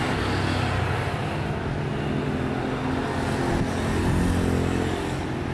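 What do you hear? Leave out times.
Boeing 777-300ER's GE90 jet engines running loudly as the airliner rolls out along the runway after landing, with a deep rumble under the noise.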